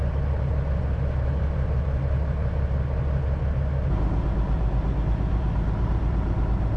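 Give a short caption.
Kenworth semi truck's diesel engine running steadily, heard from inside the cab, its low note shifting abruptly a few times.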